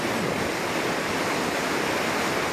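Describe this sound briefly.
Wind rushing over the onboard camera of a Volantex Phoenix 1600 electric RC glider, with the high whine of its electric motor and spinning propeller.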